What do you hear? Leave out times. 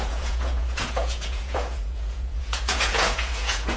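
Paper rustling as sheets are handled and turned at a table.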